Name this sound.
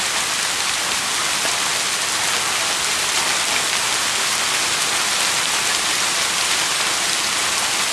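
rain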